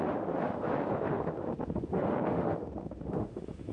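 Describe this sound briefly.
Wind buffeting the camera microphone, a rough rumbling noise that rises and falls in gusts.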